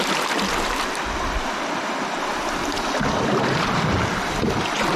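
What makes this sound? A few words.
canoe paddling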